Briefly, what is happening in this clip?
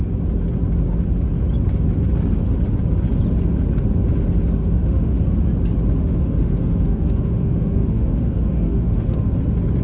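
Cabin noise of an Airbus A320 rolling down the runway after landing: a loud, steady low rumble from the engines and wheels, with a steady hum under it.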